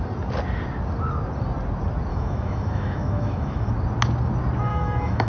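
A mini golf putter strikes the ball once with a sharp click, a hard putt. About a second later there is a lighter knock.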